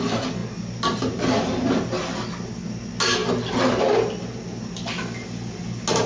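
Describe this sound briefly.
Water poured into a hot steel pot of frying chicken and masala, hissing and sizzling.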